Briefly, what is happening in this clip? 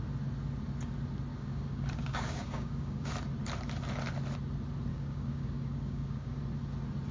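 A plastic bag of cornstarch crinkling in a few short bursts as it is tipped up and handled, over a steady low hum.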